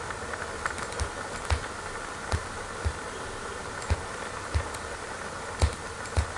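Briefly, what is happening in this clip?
Computer mouse clicking about a dozen times at irregular intervals, each a short sharp click with a dull knock, over a steady faint hiss.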